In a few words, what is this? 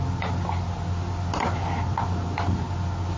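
clicks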